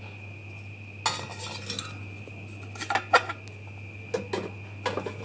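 Steel tin cans of a homemade woodgas stove knocking and scraping against each other as one can is fitted down inside another. There are a few separate clinks and scrapes, the longest about a second in.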